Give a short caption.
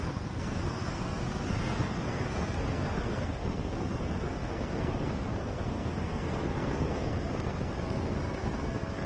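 Steady rushing roar of slipstream and engine noise in the cockpit of a Bellanca 8KCAB Super Decathlon in inverted flight, dominated by wind buffeting the microphone.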